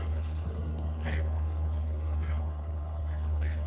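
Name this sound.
engine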